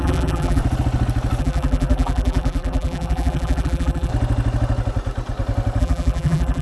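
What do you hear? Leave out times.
Yamaha Serow 250's air-cooled single-cylinder engine running steadily while riding a rough dirt track.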